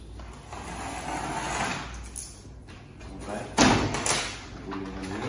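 Window tint film being cut from the roll with a utility knife and the cut sheet pulled free: scraping and rustling of the plastic film, with a loud crackle of the sheet about three and a half seconds in.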